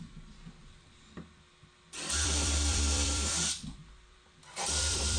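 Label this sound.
drill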